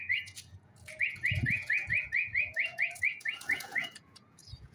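A man whistling a pigeon-recall call: short rising whistle notes about four a second, a run of four, a short pause, then a longer run of about a dozen. The whistle is the signal that brings the trained pigeon flying to his hand. There is a low thump about one and a half seconds in.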